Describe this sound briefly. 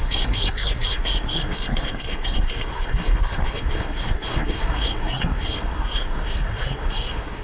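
Ospreys calling.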